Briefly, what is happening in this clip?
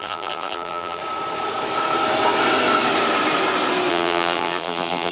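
A freight train passes close by, drawn by a JR Freight EF81 300-series stainless electric locomotive. The loaded container wagons roll past with a steady rhythmic clickety-clack of wheels over the rail joints.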